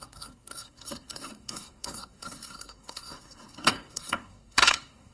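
A hand tool turning in a freshly fitted Helicoil threaded insert in a carbon fibre plate, making a rapid run of small clicks, with two sharper, louder clicks near the end.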